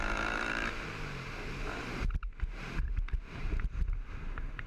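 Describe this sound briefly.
Motocross dirt bike engine revving up and down as it is ridden hard, heard from the rider's helmet.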